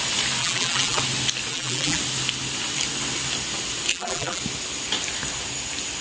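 Kuih siput deep-frying in a wok of hot oil: a steady sizzle with a few faint pops.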